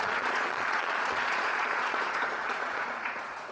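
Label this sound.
applause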